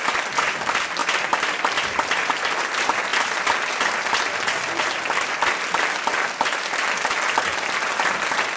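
Audience applauding: dense, steady hand-clapping from a large crowd.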